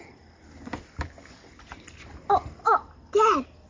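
A child's voice: three short, high calls in the second half, after a quiet stretch with a few faint clicks.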